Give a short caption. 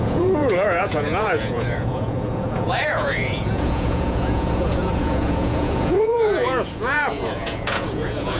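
Steady low drone of a fishing boat's machinery, with people's voices calling out over it several times without clear words.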